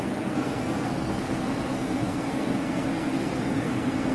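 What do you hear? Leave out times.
Steady cabin noise of a Boeing 767-300 airliner in flight on approach, heard from inside the cabin: an even, unchanging drone of engines and airflow with no sudden sounds.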